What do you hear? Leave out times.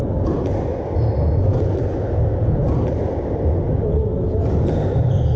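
Squash rally.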